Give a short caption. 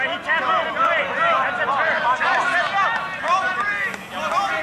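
Several people shouting and talking over each other at once, players and coaches arguing across a sports field with no one voice standing out.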